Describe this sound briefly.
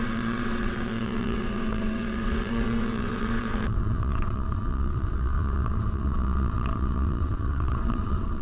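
Snowmobile engine running.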